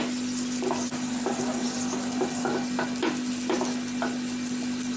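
Chopped onions sizzling in hot oil in a frying pan while a wooden spatula stirs them, knocking and scraping against the pan about ten times at irregular intervals. The onions are nearly done frying, turning golden. A steady low hum runs underneath.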